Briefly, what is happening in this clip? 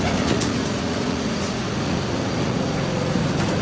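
Steady low mechanical hum, like a fan motor running.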